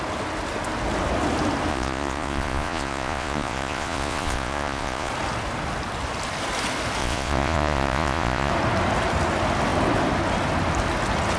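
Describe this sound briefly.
Low rumble of boat engines on the water, mixed with water washing and wind buffeting the microphone.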